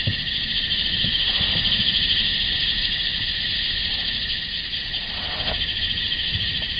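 A steady, shimmering chorus of chirping insects, with faint low knocks of the kayak's plastic hull.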